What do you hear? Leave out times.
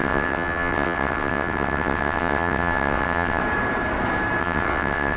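Sanyo 5000-series electric train running at steady speed, heard from inside a motor car: the Mitsubishi MB-3020 traction motors and gears give a steady high whine over the rumble of the wheels on the rails.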